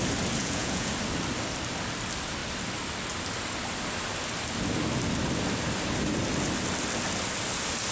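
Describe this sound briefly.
Heavy thunderstorm rain pouring steadily.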